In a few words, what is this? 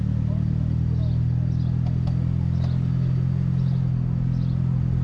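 car engine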